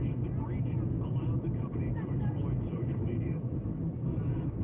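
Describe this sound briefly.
Steady road and engine rumble of a moving car, heard from inside the cabin, with faint, indistinct talk underneath.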